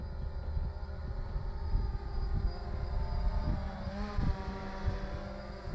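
DJI Phantom 2 Vision quadcopter's four motors and propellers buzzing as it flies in close, their pitch wavering as it manoeuvres and loudest about four seconds in. Wind rumbles on the microphone underneath.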